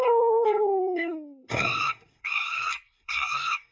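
A descending whistle-like tone with three short high chirps, then three loud, high-pitched, chimpanzee-like calls in quick succession, each under half a second and rising then falling in pitch.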